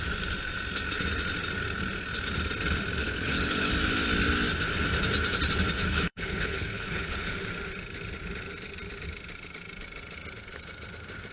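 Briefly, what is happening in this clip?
Enduro motorcycle engine running as the bike is ridden along a gravel track.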